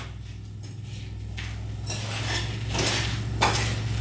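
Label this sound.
plasma cutter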